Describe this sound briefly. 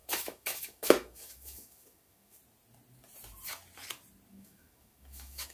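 A deck of oracle cards being shuffled by hand.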